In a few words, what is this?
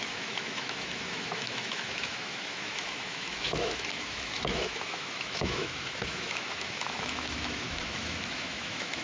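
knocks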